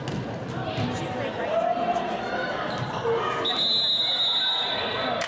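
Players and spectators talking in a large gymnasium, with a referee's whistle blown in one long steady blast about three and a half seconds in that cuts off sharply.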